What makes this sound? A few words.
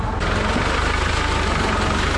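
tractor engine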